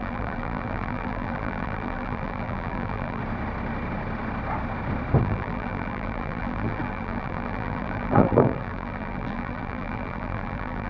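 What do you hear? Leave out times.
Heavy diesel truck engine idling steadily, the Volvo FMX prime mover of the low loader.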